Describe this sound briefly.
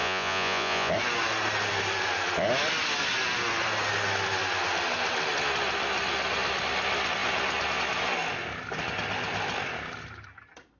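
Small single-cylinder engine of a Rotop PA 90 running, its pitch rising and falling several times as the throttle is worked.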